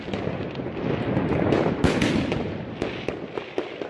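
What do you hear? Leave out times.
Svea Fireworks Ragnarök, an 86-shot consumer fireworks cake of 18–45 mm shells, firing in rapid succession: a dense, unbroken barrage of launch shots and bursts that swells louder and eases several times.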